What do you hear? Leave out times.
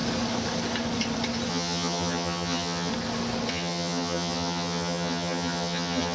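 Chopped onions sizzling in bacon fat in a large stockpot as they are stirred with a spoon.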